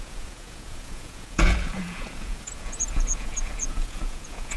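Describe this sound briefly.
Bowfishing bow shot.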